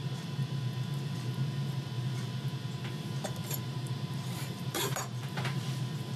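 Kitchen knife knocking on a wooden chopping board while slicing mozzarella: a few sharp knocks, the loudest a short cluster about four and a half seconds in. A steady low hum runs underneath.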